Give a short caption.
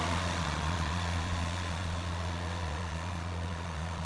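Diesel engine of a tractor-trailer fuel tanker truck pulling through a hairpin bend, a steady low engine note that slowly fades as the truck moves away.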